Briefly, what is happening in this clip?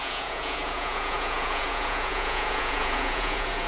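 Deutz-Fahr M410 tractor running on the move, heard from inside the cab.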